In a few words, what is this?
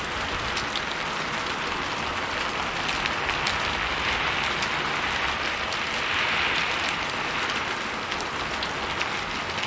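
rain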